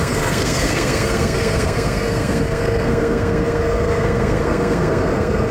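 Auto-rickshaw engine running steadily during a ride, a constant drone with a steady hum.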